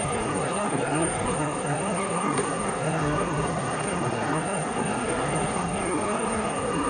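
Automatic edge lining machine running: a steady mechanical whir with a constant high whine over it.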